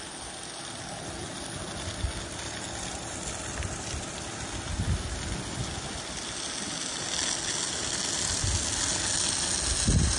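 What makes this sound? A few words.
spray wand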